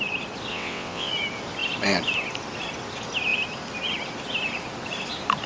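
Small birds chirping in the background, a long string of short high notes, over steady outdoor noise.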